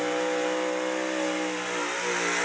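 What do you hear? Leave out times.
Big-block V8 engine of a square-body Chevy pulling truck running at full throttle under heavy load as it drags a weight-transfer sled. The engine note is held high and steady.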